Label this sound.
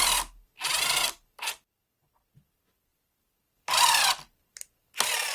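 power drill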